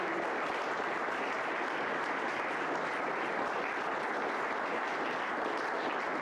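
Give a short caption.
A room full of people applauding, a loud, steady run of clapping.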